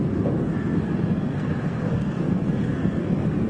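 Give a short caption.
Steady low rumble of the Soyuz rocket's rail transporter train rolling slowly along the track, with a faint thin high squeal above it.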